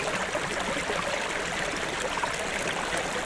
hoscheid, small stream schlänner
A second recording of the small stream Schlänner, here at a different place in the valley.
Hoscheid, kleiner Fluss Schlänner
Eine zweite Aufnahme vom kleinen Fluss Schlänner, hier an einer anderen Stelle des Tals.
Hoscheid, petit ruisseau Schlänner
Un deuxième enregistrement du petit ruisseau Schlänner, pris à un autre endroit dans la vallée.
Projekt - Klangraum Our - topographic field recordings, sound objects and social ambiences
Luxembourg